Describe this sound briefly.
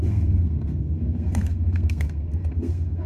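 Clear plastic packaging crinkling and crackling in small hands as a toy ketchup bottle is handled and pushed into the bag, a string of irregular sharp crackles over a steady low hum.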